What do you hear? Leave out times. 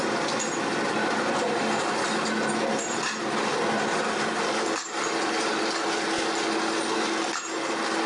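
Bench drill presses drilling steel latch parts, with metal pieces clinking against each other and into metal trays.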